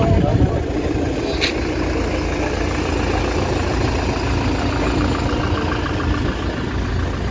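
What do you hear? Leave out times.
Busy outdoor market ambience.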